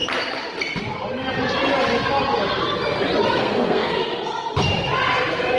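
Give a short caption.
Indoor volleyball play on a wooden gym floor: a series of sharp smacks as the ball is hit and bounces, with players' voices and short high sneaker squeaks, all echoing in the hall.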